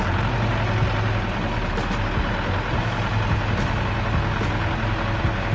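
A heavy vehicle's engine running steadily at an even speed, with a low, constant drone.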